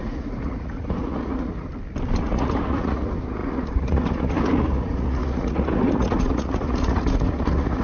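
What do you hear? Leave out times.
Nukeproof Dissent mountain bike descending a dirt trail: tyres rolling and scrubbing over dirt and dry leaves, with constant clicking and rattling from the bike over rough ground.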